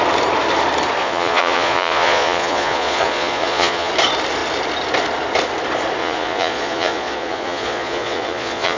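Narrow-gauge diesel train rolling past, its wheels clacking irregularly over rail joints above a steady rolling rumble, slowly fading as it moves away.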